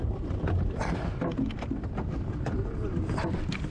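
Steady low rumble of a small fishing boat at sea, with scattered knocks and clicks on board.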